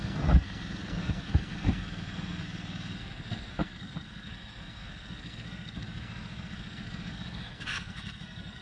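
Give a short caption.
Ducati motorcycle engine running at low revs as the bike rolls slowly: a steady low rumble.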